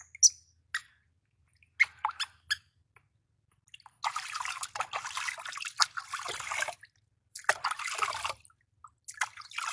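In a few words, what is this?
water splashing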